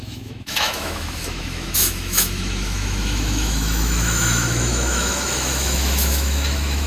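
A motor vehicle's engine running close by, a steady low rumble that swells about four seconds in and again near the end. There are a few light knocks in the first couple of seconds.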